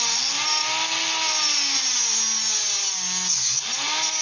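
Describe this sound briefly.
Homemade mini table saw, eight small 6-volt DC motors in series driving a homemade blade through gears, running with a steady high whine.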